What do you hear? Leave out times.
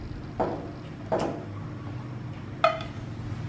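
Frying pan and utensils clinking and knocking against a ceramic plate as sauced fish steaks are slid out onto it.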